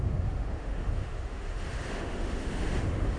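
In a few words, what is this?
ocean waves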